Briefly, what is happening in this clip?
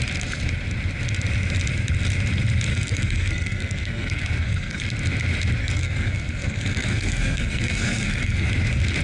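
Quad bike (ATV) riding over snowy moorland: a low engine rumble under a steady crackling rush of wind and ride noise on the microphone.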